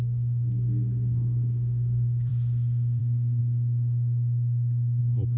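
Loud, steady low hum, with fainter steady tones above it and a brief soft hiss about two and a half seconds in.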